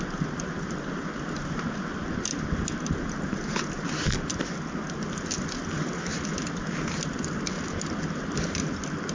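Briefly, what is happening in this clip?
Wood campfire burning: faint, scattered crackles and ticks.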